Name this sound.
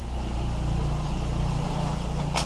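vehicle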